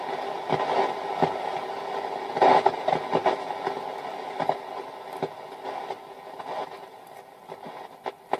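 Roberts Rambler transistor radio's speaker giving out hiss with scattered crackles as the tuning knob is turned across the long-wave band, with no station coming in: the set is deaf on long wave. The hiss fades away over the last few seconds.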